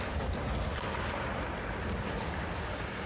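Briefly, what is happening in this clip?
Ice hockey play on a rink.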